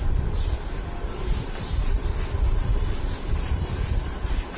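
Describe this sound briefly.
Blackboard eraser wiping chalk off a blackboard.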